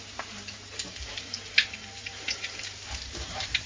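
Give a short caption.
Soft clicks and taps of hands and a fork against glass bowls while parasol mushroom caps are breaded in flour, beaten egg and breadcrumbs, over a faint sizzle of frying oil.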